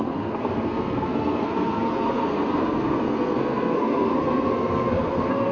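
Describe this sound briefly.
Electric bike's motor whining under acceleration over the rush of wind and tyre noise.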